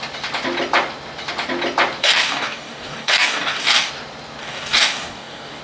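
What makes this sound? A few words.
metal clanking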